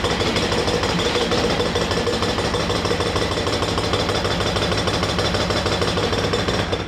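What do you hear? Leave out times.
Excavator-mounted hydraulic breaker pounding a concrete floor in rapid, continuous blows.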